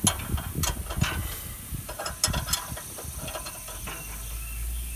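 Ratchet wrench clicking in short, uneven strokes. A low rumble comes in about four seconds in.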